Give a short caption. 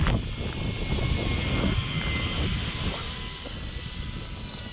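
Foam RC model F6F Hellcat in flight.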